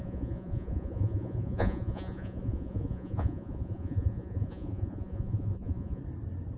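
Outdoor background: a steady low rumble, with faint short high chirps every second or so and a few sharp clicks about one and a half to three seconds in.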